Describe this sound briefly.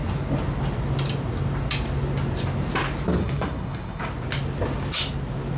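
A few scattered tool clinks over a steady low hum.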